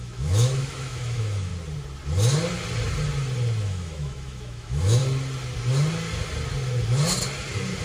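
Range Rover Velar P380's 3.0-litre supercharged V6 revved in park through a Fi Exhaust cat-back valvetronic exhaust. It gives a series of sharp throttle blips, five or so, each jumping up quickly and falling back toward idle.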